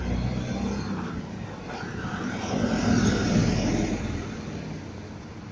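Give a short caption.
Street traffic with a box delivery lorry driving past close by.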